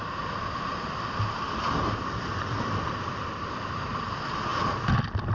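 Ocean surf washing steadily against boulders. About five seconds in, a wave crashes over the rocks in a loud, sudden splash of spray.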